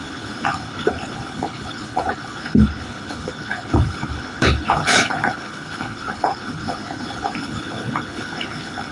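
Pot of fruit infusion at a rolling boil, the bubbles popping and plopping in many small scattered pops over a faint steady hum. A few louder knocks come about two and a half and four and a half seconds in.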